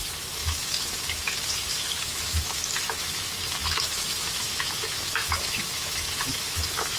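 Kushiage skewers deep-frying in hot oil: a steady sizzle with many small scattered crackles and pops.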